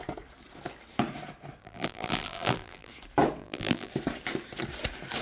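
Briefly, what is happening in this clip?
Packing tape on a small cardboard shipping box being cut open and the cardboard flaps pulled apart. The sound is a string of irregular scrapes, short rasps and clicks of cardboard and tape.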